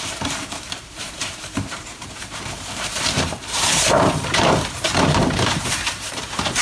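Paper rustling and crinkling as a hand rummages in a large paper shopping bag and pulls out paper wrapping, faint at first and louder from about three seconds in.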